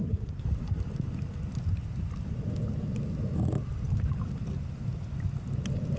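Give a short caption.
Heard underwater: a steady low rumble of water with scattered sharp clicks and crunches, the scraping bites of a parrotfish eating coral.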